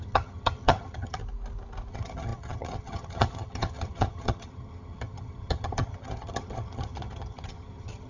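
Small screwdriver working on a laptop's display hinge screws: irregular light clicks and taps, several a second, over a faint steady hum.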